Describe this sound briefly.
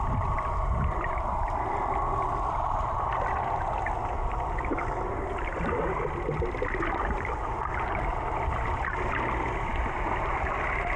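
Muffled underwater noise picked up by a camera held underwater: water rushing and churning against it.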